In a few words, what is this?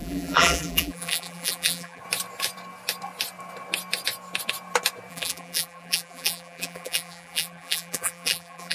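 knife chopping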